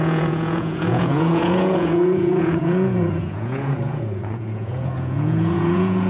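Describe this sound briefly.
Off-road racing buggy's engine revving hard and easing off over and over.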